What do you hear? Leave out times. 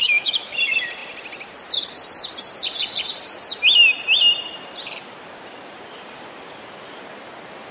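Birds singing: repeated phrases of quick high chirps and trills separated by short pauses, over a faint steady hiss.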